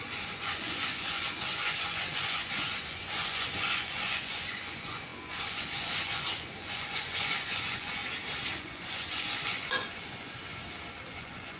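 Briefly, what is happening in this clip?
Spiced masala sizzling as it fries in an aluminium kadhai while a steel spatula stirs and scrapes it through the pan. This is the bhuna stage of frying the masala down.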